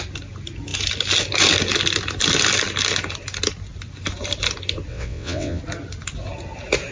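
Product packaging being handled: faint crinkling and rustling with many light clicks, busiest between about a half and two and a half seconds in.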